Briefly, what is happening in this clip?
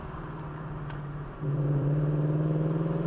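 A vehicle's engine repeatedly accelerating and easing off. Its pitch climbs, breaks, and starts again lower, as with gear changes.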